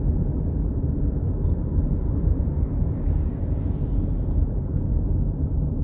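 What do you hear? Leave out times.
Steady low rumble of tyre and engine noise from a moving car, heard from inside the car.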